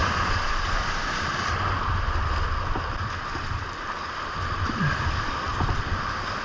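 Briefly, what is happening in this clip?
Whitewater rapids of a creek in high spring flow (about 1,600 cfs) rushing steadily around a kayak running through them, with irregular louder splashes as waves break over the bow and a low buffeting on the microphone.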